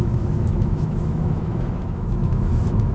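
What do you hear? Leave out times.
Car driving along a road, heard from a camera mounted low on its side: a steady low rumble of engine, tyre and wind noise, with the engine turning around 2,300 to 2,500 rpm.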